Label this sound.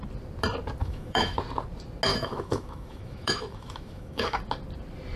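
potato masher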